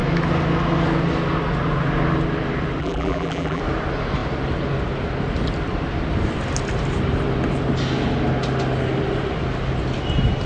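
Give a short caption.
A steady low engine drone whose pitch shifts slightly as it goes.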